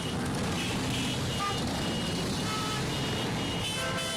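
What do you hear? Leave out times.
Many motorcycle engines running as a pack of touring motorcycles rides past at low speed. Horns toot several times over the engine noise.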